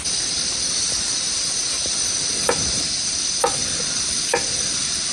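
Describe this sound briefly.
Kitchen knife chopping a cucumber against a wooden cutting board.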